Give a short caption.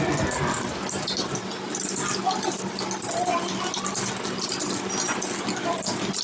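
Egg-dipped kabab shallow-frying in hot oil in an iron wok: faint sizzling with frequent small crackles and pops, with a steady low hum underneath.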